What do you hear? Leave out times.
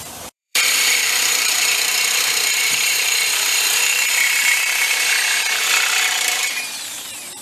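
A hand-held power tool running hard on exhaust pipe metal: loud, harsh, steady noise.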